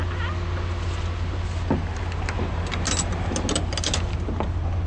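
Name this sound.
truck engine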